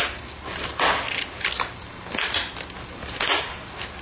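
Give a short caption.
Knapping a stone point's edge by hand: an irregular string of sharp clicks and short scrapes as a small pointed flaker is pressed against the edge and little flakes snap off.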